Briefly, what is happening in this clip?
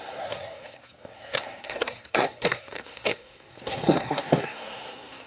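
Pipe wrench turning a taped threaded pipe joint into a brass fitting: irregular metal clicks and scraping as the wrench jaws bite and turn on the pipe.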